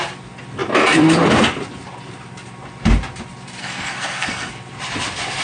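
Household handling noises: rustling and clattering for a moment, then a single sharp knock a little over two and a half seconds in.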